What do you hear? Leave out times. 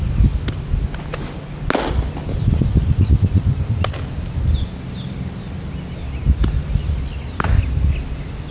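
Baseball pitches and return throws smacking into leather gloves: several sharp pops.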